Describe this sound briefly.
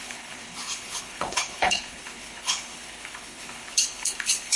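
Scattered knocks and clinks of kitchen utensils and a plastic container on a countertop as gochujang is brought out and scooped.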